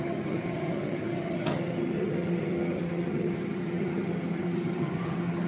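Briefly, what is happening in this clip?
Automatic car wash running, heard from inside the car.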